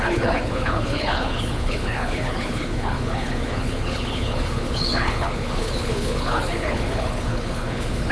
Huaide St., Nantun Dist., Taichung City - Old community
Bird call, Outside the market building, Traffic sound, Old community, Binaural recordings, Sony PCM D100+ Soundman OKM II